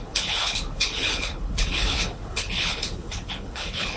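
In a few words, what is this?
vegetable peeler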